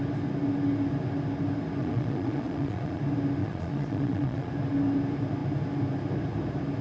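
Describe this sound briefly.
Cabin sound of a ScotRail Class 385 electric multiple unit running along the line as it slows for a station: a steady rumble of wheels on rail.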